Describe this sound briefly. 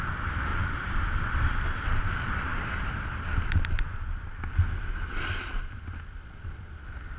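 Wind buffeting the microphone, with a steady hiss underneath and a few brief clicks.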